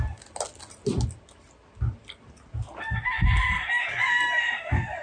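A rooster crowing: one long call of about two seconds, starting about two and a half seconds in. Short low knocks close to the microphone are heard throughout.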